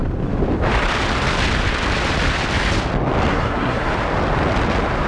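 Wind buffeting the microphone of a camera mounted on the outside of a moving car, over road noise. A dense rushing roar swells about a second in and dips briefly near the middle.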